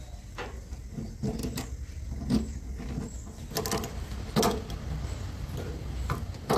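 A bunch of keys clicking and tapping against a tractor's metal fuel cap and bonnet: scattered short clicks, the loudest about four seconds in and two more near the end.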